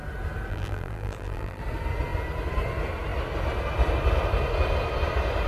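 Jet engines of a C-17 Globemaster III, their four Pratt & Whitney F117 turbofans giving a rushing noise with a whine that rises slowly in pitch as the sound grows louder.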